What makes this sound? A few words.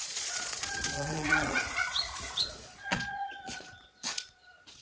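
birds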